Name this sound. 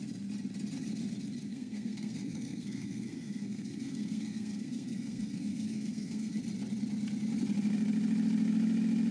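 truck engine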